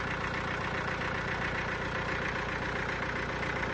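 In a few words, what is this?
sawmill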